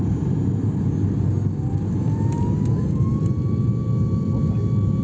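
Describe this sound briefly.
Airliner cabin noise during landing: a steady low rumble of jet engines and airflow.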